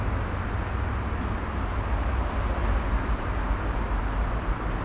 Sound effects > Vehicles
250617 173045 FR Tram passing by
Tram / short train passing by. (Take 3) Tramway passing from left to right, between Brimborion station and Musée de Sèvres station, on the T2 line, travelling through the western suburbs of Paris, France. In the background, traffic from the surrounding city. Recorded in June 2025 with a Zoom H5studio (built-in XY microphones). Fade in/out applied in Audacity.